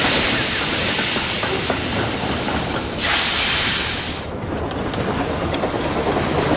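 Steam-train sounds: a steady rushing hiss with running-train noise, and a stronger burst of steam hiss about three seconds in, lasting just over a second.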